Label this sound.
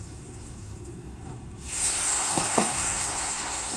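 frying oil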